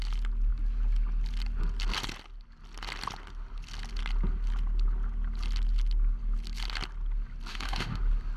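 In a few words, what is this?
water splashing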